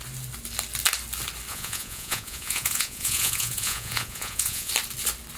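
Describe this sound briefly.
A small gift's wrapping being crinkled and pulled open by hand, in quick irregular crackles.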